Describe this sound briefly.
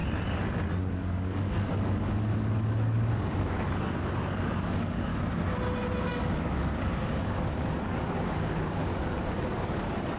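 Busy street traffic: vehicle engines running steadily, with car horns honking several times.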